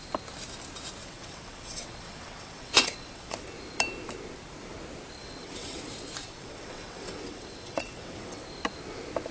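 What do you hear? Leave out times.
A small metal coal shovel and tongs scraping up hot coals and clinking against the cast-iron lid of a Lodge camp Dutch oven as coals are heaped on top. The sound is a string of scattered sharp clinks with soft scraping between them.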